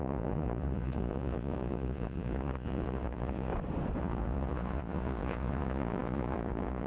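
Wind buffeting the microphone: a loud, steady, low rushing rumble with no break.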